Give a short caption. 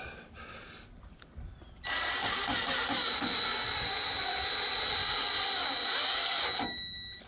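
Cordless drill running in several bursts against the boat lift's overhead metal beam.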